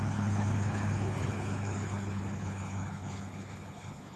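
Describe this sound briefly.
Lifted Duramax diesel pickup with a big 64 mm turbo (LLY) on three drive-by passes: a high turbo whistle rides over the diesel engine, rising, holding and falling as the truck passes.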